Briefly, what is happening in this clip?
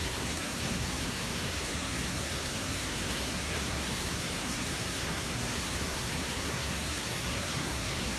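Large man-made waterfall, a wide curtain of water pouring over a built wall: a steady, even rush of falling water.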